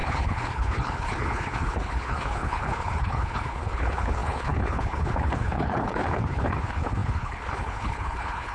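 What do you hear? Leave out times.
Road and engine noise of a moving car heard from inside the car: a steady low rumble of tyres and engine, swelling louder a few times.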